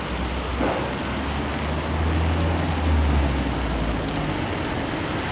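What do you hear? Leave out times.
Steady rushing noise of wind and tyres from a bicycle ride.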